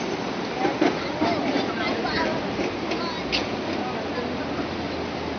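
Steady city street noise from passing traffic, with a few brief, faint voices of people nearby.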